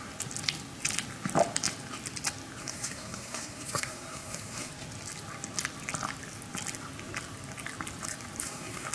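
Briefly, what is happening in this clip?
A Maltese dog chewing a dried pig ear slice: irregular crunches and clicks of its teeth on the chew.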